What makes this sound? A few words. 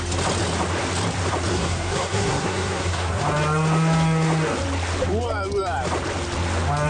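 cow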